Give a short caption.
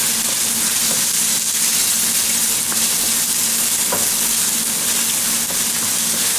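Chopped onions sizzling steadily in oil in a stainless-steel frying pan, stirred with a wooden spatula that scrapes and taps the pan now and then. The onions are well softened, with oil starting to separate from them.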